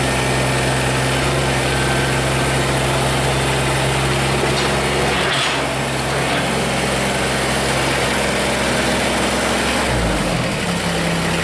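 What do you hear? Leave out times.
Kubota BX24 compact tractor's three-cylinder diesel engine running steadily.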